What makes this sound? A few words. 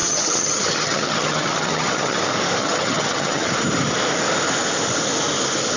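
insects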